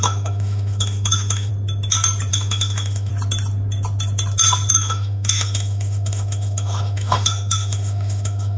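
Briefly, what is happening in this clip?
A metal fork stirring a spice paste in a ceramic bowl, with irregular light clinks and scrapes against the bowl's side and a steady low hum underneath.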